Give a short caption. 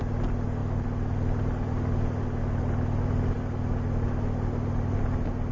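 A 2015 Harley-Davidson FreeWheeler trike's V-twin engine running under way at cruising speed, heard from the rider's helmet with wind and road rush.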